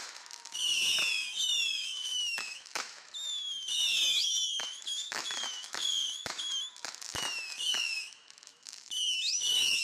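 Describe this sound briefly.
A ground-launched consumer firework cake firing a rapid string of whistling shots: many short whistles that fall in pitch and overlap, with sharp pops and bangs among them.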